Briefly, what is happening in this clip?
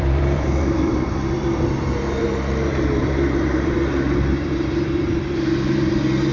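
John Deere 1025R subcompact tractor's three-cylinder diesel engine running steadily.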